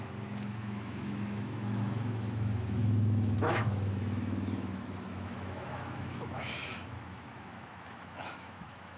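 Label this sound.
vehicle engine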